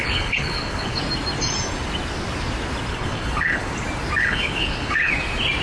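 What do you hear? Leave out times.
Northern mockingbird singing: a long run of short notes, each kind repeated many times in quick succession before switching to a new one.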